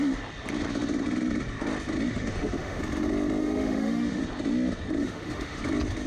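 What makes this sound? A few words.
dirt bike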